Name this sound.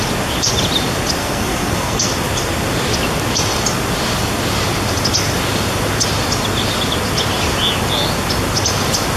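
honey bee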